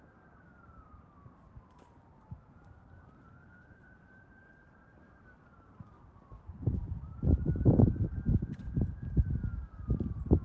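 An emergency vehicle siren wailing, slowly rising and falling in pitch over and over. From about six and a half seconds in, loud gusty rumbling covers it, like wind buffeting the microphone.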